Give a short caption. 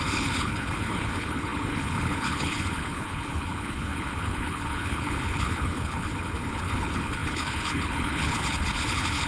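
Steady wind rushing over the microphone of a camera on a flying paraglider, with a couple of brief louder gusts.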